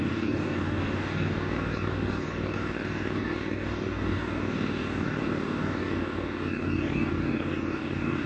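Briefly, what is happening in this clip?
Triumph Scrambler 1200 XC's parallel-twin engine running under way at city speed.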